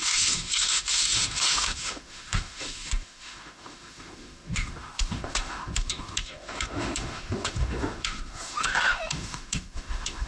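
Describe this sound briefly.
Metal shovel blade scraping and chopping into stony soil.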